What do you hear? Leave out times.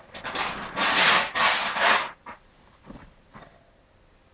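Irregular knocks, clicks and rustling.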